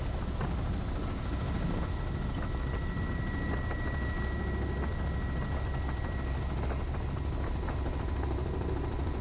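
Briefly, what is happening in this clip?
Helicopter in flight with its doors off: a loud, steady rumble of rotor and engine, with a thin steady whine over it.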